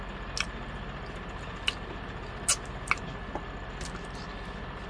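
Close-up eating sounds of a person gnawing meat off pig feet: a handful of short, wet mouth smacks over a steady background hum.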